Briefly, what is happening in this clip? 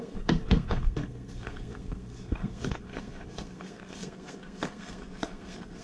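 Hands pressing and stretching pizza dough out on a floured cutting board by hand: scattered soft taps, knocks and rubbing.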